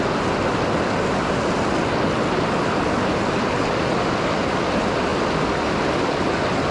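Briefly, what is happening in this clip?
Steady rush of fast-flowing river water, an even hiss with no breaks or changes.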